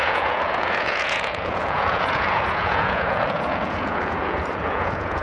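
Steady jet noise from Avro Vulcan XH558's four Rolls-Royce Olympus turbojets as the delta-wing bomber flies overhead.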